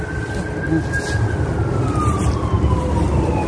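Emergency-vehicle siren wailing: one slow rise and fall in pitch, with a new rise starting near the end, over a steady low rumble.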